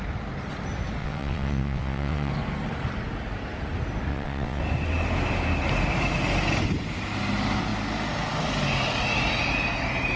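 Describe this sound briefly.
Articulated city bus driving past close by, its engine hum building as it approaches and passes with a high whine over it, all over a constant low rumble.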